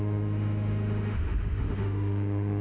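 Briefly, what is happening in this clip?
1969 Alfa Romeo Spider 1750's twin-cam four-cylinder engine running through an Alfaholics sports exhaust while driving.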